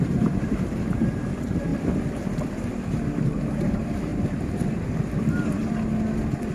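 Wind buffeting the microphone, a steady low rumble with a faint hum running through it.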